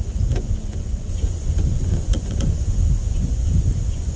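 Wind buffeting the camera microphone: a steady low rumble, with a few faint clicks.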